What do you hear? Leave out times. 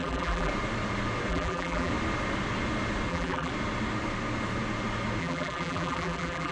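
Steady cabin drone of a Boeing 777-300ER taxiing after landing: its GE90-115B engines run at low thrust, heard through the cabin wall along with a steady low hum.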